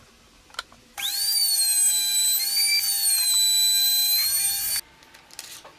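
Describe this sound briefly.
Power saw with a circular blade cutting plywood.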